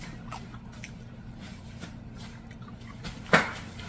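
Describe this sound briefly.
Close-miked mouth chewing a seared king trumpet mushroom slice: soft wet clicks and smacks.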